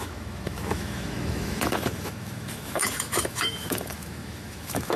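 Scattered metallic clinks and knocks from tools and parts being handled in a car's engine bay: two knocks about two seconds in, a quick run of ringing clinks around three seconds in, and another knock near the end.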